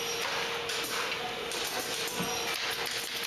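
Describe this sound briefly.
Irregular sharp clicks and knocks of canvas-stretching work on a gallery stretcher, tools and frames being handled, over a steady hum.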